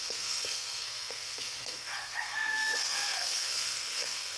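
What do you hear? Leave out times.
A metal spatula scraping and clinking against a metal wok as a curry is stirred, in scattered sharp clicks.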